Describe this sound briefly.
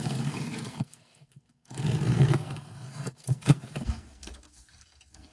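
A taped cardboard shipping box being opened: two stretches of tearing, scraping noise from the tape and flaps.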